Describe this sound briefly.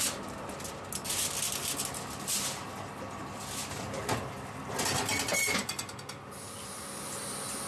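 Electric oven running with a steady low fan hum, while the wire oven rack and a glass baking dish clatter and clink as the dish is slid in and out.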